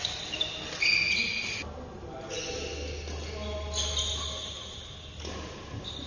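Badminton rally: sharp cracks of rackets striking the shuttlecock, near the start, about a second in, about four seconds in and near the end. Between them are short high squeaks of court shoes on the hall floor.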